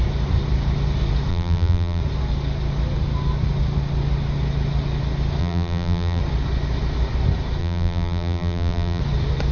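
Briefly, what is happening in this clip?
Steady low hum of an idling diesel train engine, with even background noise and no marked rise or change.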